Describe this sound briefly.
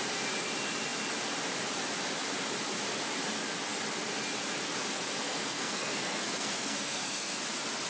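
Industrial crate washer running with its rotary drum filter: a steady, loud rush of water with no break.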